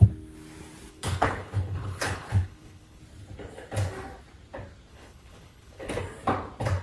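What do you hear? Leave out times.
Toiletry bottles, storage baskets and towels handled and set down on an under-sink cabinet shelf.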